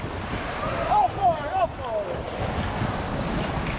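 Rushing whitewater of river rapids around an inflatable raft, a steady roar with wind buffeting the microphone. A voice calls out briefly in the middle.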